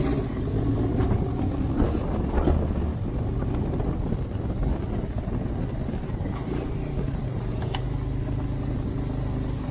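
Motorcycle engine running steadily under way on a climbing road, with a few faint clicks; it eases off slightly near the end.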